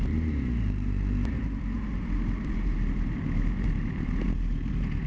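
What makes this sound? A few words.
motorcycle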